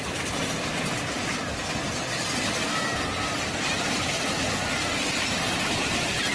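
Small electric kiddie train rolling its carriages along a narrow steel track, a steady wheel rumble and clatter that grows louder near the end as the cars come closer.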